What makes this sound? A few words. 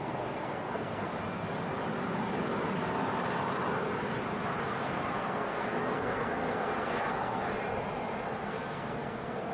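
jet engine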